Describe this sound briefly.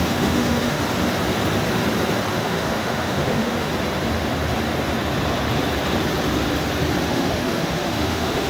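Marx O27 electric toy train running on tubular three-rail track: a steady, even noise of its motor and wheels rolling on the rails.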